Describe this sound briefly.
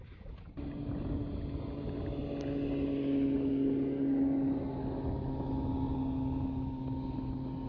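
Gear handling on a boat deck, with clicks and knocks over wind rumble on the microphone.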